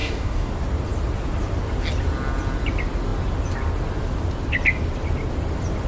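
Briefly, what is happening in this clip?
Green parrots in a treetop giving short, scattered calls.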